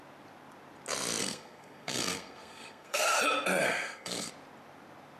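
A person coughs twice, about a second apart, then says a loud voiced "oh" and sighs.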